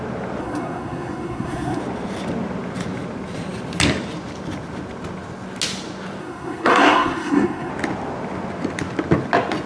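Scattered sharp knocks and clicks of a metal pry tool and a phone handled on a workbench mat while the screen is being pried. The loudest is a close pair of knocks about six and a half seconds in.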